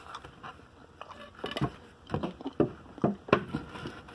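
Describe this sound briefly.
Wooden table leg being worked up onto the corner of a wooden layout table frame.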